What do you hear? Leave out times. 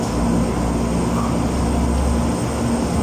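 Steady mechanical room hum, like a running fan.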